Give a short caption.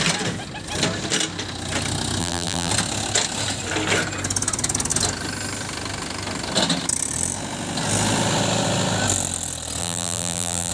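Mahindra Yuvo 575 DI diesel tractor engine running under load as it pulls a trailer heaped with mud through soft ground.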